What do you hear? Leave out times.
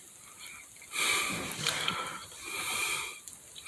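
A man breathing.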